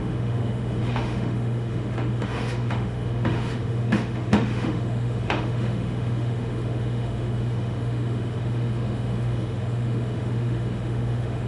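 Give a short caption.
Metal spatulas chopping and scraping ice cream on the steel cold plate of a rolled-ice-cream machine.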